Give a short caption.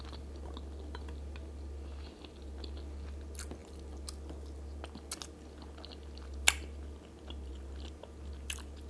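Close-up chewing and mouth sounds of a person eating chicken and plantain in pepper soup, with scattered sharp clicks. A steady low hum runs underneath.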